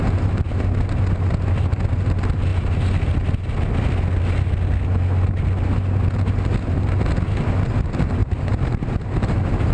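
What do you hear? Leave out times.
A motor vehicle on the move: a steady low engine drone with road and wind noise.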